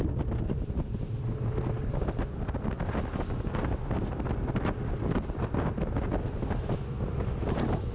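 Strong wind buffeting the microphone in irregular gusts aboard a rigid inflatable boat running across choppy sea. The rush of water and the boat's outboards run underneath.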